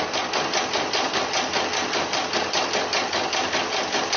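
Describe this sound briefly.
A CNY E900 portable computerized embroidery machine is stitching a design, its needle going up and down in a fast, even rhythm while the hoop carriage moves the fabric. It is a test run after repair and routine service.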